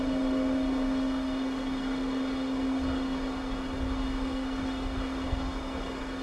Sound effects > Other mechanisms, engines, machines
250712 01h02 Esperaza Church bell - MKE600
Subject : Esperaza chuch bell recorded from the bin area. A high quality snippet from a longer recording. Sennheiser MKE600 with stock windcover P48, no filter. Weather : Clear sky, little wind. Processing : Trimmed in Audacity.
11260, 2025, Aude, bell, chuch, church-bell, Esperaza, FR-AV2, Hypercardioid, Juillet, July, MKE-600, MKE600, ring, Sennheiser, Shotgun-mic, Shotgun-microphone, Single-mic-mono, Tascam